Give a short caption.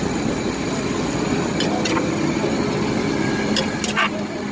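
Steady street background noise.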